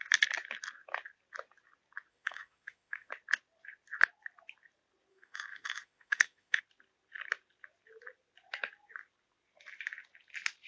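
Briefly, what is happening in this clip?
Cats chewing food from plastic bowls: short clicks in irregular clusters, with brief pauses between mouthfuls.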